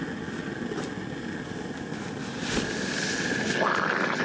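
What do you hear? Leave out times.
Portable gas camp stove burner running with a steady roar under a kettle of water.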